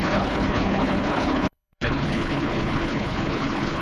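Motorboat engine running steadily under way, with wind and water noise over it. The sound cuts out completely for a moment a little under two seconds in, then resumes at a slightly different pitch.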